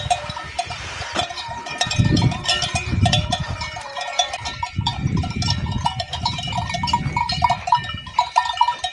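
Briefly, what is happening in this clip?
Cowbells (kelek bells) worn by grazing Simmental cows, clanking in quick, uneven strokes around one ringing pitch.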